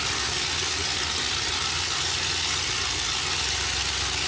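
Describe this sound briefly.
Cammed 5.3 V8 idling loudly through long tube headers with no exhaust pipes or mufflers fitted after them, a steady deep rumble with open-header rasp.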